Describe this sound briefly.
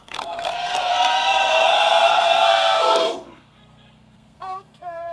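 A football team claps in unison.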